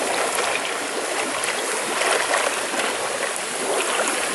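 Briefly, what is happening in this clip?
Hot spring water bubbling up and flowing through a shallow outdoor rock pool: a steady watery hiss and gurgle with small pops and splashes.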